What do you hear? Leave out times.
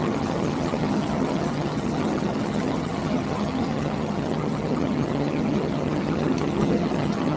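Water pouring and splashing in a steady, even rush from the fountains and spouts of a Balinese water garden.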